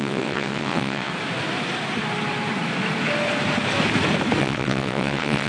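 Strong wind buffeting the microphone in a steady rumbling rush, with rain falling.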